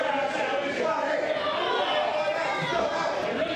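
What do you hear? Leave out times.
Crowd voices in a hall shouting and calling out at a live wrestling match.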